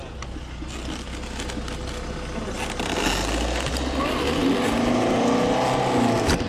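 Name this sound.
car engine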